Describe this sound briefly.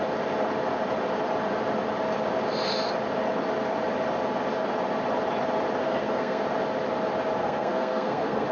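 Cabin noise inside a 2002 Blue Bird CS transit bus running on its Cummins ISL9 diesel and Allison B400R automatic transmission: a steady drone with a constant whine.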